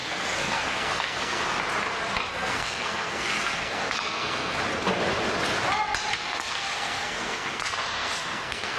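Spectators' voices in a large echoing hall, a steady din of chatter and calls, with occasional faint knocks and thuds.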